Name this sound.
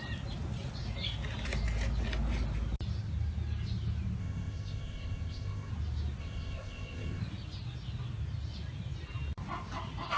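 chicken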